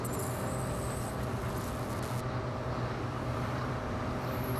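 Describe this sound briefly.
A 1991 Yamaha TZR125's 125cc liquid-cooled single-cylinder two-stroke engine running at a steady speed on the move, with road and wind noise, echoing inside a road tunnel.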